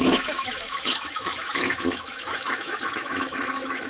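A toilet flushing: a rush of water that gradually fades away.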